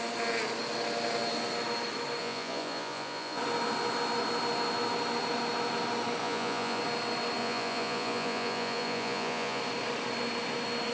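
Bissell CleanView Compact Turbo upright vacuum cleaner (model 3437F) running steadily: an airy rush with a high whine over it. About three seconds in, the sound steps up a little louder and stays there.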